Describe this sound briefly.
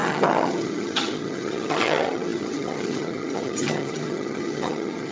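A knife knocking and scraping on a plastic cutting board while a raw skate is being cut up: scattered irregular taps and clicks.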